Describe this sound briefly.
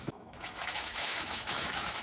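Kitchen food-preparation sounds.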